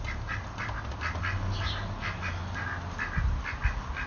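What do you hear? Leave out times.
White domestic ducks quacking in runs of short repeated calls.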